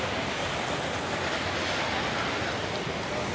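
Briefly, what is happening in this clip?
Small waves washing onto a sandy beach: a steady rush of surf, with some wind on the microphone.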